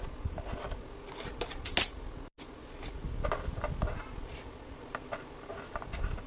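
Metal palette knife spreading and scraping whipped-cream icing on a cake, with soft scrapes and light taps. There is one short, sharp hiss about one and a half seconds in.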